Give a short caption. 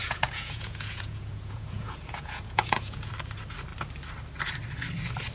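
Pages of a thick Joann Mega Value Pack sticker book being leafed through.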